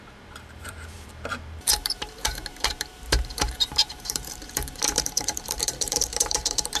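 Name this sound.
screwdriver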